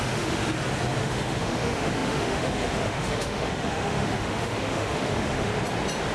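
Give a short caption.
Steady, loud road-traffic noise with a low rumble. A few faint clicks of a spoon and fork against the china bowl and plate.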